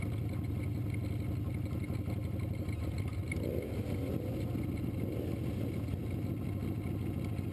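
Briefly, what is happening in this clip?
Motorcycle engine running at low parade speed, heard close up from the bike itself: a steady low rumble that briefly rises in pitch a few times as the throttle is opened.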